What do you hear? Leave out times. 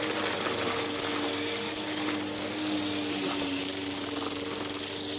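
Bissell CleanView upright bagless vacuum running over carpet: a steady motor hum whose pitch wobbles a little as it is pushed back and forth, with a light crunch and scattered small crackles as it sucks up the debris.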